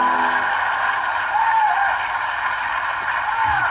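A violin's final held note dies away within the first second. It leaves a steady hiss of a large outdoor crowd with a few faint distant voices.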